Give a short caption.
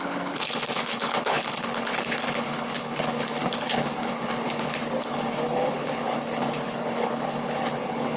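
Plastic bag of bonito flakes crinkling as it is handled and flakes are pulled out.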